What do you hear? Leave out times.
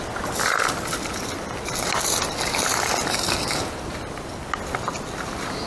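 Rustling and handling noises as a small bass is lifted out of the water on rod and line, with two sharp clicks.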